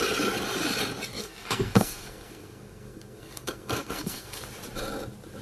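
Hobby knife scraping and cutting along a cellophane-wrapped cardboard box: one long rasping stroke at the start, two sharp clicks about one and a half seconds in, then quieter rustling of the plastic wrap.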